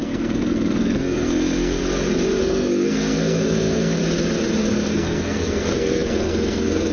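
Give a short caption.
KTM 300 two-stroke dirt bike engine revving up and down with the throttle while riding. Its pitch rises and falls repeatedly.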